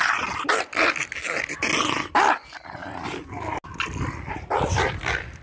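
An agitated dog growling while biting at its leash, among irregular knocks and rustling as it is held back.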